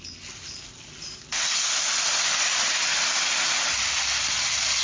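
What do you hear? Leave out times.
Marinated chicken thighs sizzling in a hot frying pan.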